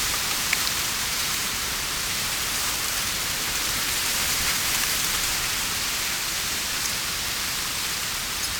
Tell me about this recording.
in a field of maize ... pre-amped mics in a SASS ... distant bird calls from carrion crow ... red-legged partridge ... the maize plants are dessicated and dead ... the plants are you used as cover for game birds ... pheasant ... red-legged partridge ... in the next few weeks the crop will be ploughed in ...